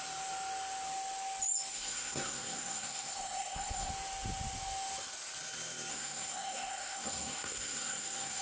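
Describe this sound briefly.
A Greenote GSC50 cordless stick vacuum is running with a steady high motor whine and hiss as it is pushed over a rug and floor, with a few knocks along the way.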